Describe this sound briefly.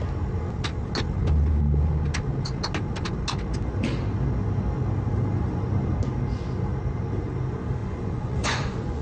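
Royal Collection BBD306V 5-wood striking a golf ball off a driving-range mat.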